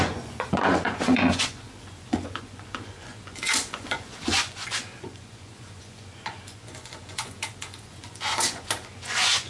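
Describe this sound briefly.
Angle grinder cutting down the weld line of a microwave oven transformer's steel core to free the coils.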